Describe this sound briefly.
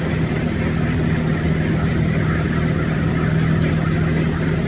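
Poultry house exhaust fans running steadily: an even rushing drone with a constant low hum.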